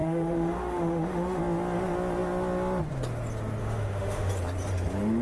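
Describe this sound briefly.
Polaris side-by-side engine driven hard.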